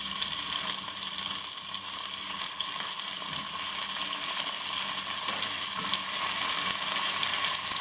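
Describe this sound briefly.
Chopped tomatoes, onions and whole spices sizzling in hot oil in an aluminium pressure cooker, stirred with a wooden spatula. The tomatoes are frying down until soft.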